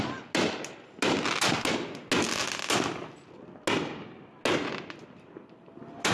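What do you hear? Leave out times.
Consumer firework cake firing its mortar tubes.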